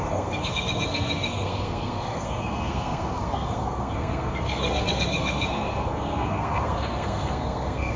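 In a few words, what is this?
robin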